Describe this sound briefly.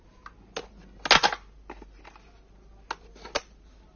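Plastic audio cassette cases clacking as they are picked up, handled and set down on a concrete floor: irregular sharp clicks, a few much louder than the rest.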